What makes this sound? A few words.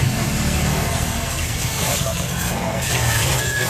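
vehicle engine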